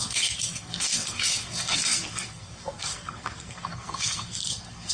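A long-tailed macaque chewing something crunchy: a quick run of crisp crunches that thins out after about two and a half seconds, with a sharper click near the end.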